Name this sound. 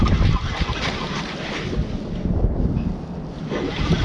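wind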